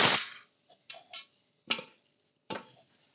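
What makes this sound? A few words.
kitchen utensils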